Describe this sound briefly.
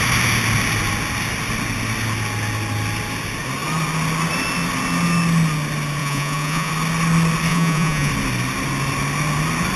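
Kawasaki Ultra 300LX jet ski's supercharged four-cylinder engine running under way, its pitch rising and falling as the throttle changes.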